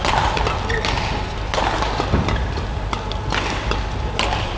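Badminton racquets striking the shuttlecock in a fast doubles rally: sharp cracks at irregular intervals, about half a second to a second apart, over a steady low hum.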